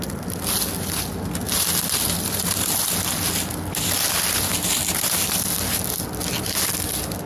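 Footsteps crunching through fallen oak leaves and twigs on the forest floor, a crunch about once a second with an occasional sharp snap.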